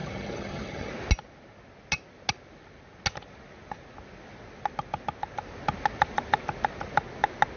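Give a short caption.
Meat cleaver mincing garlic cloves on a round wooden chopping block. A few single sharp knocks come first.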